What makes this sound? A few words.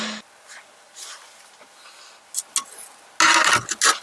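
electronics handling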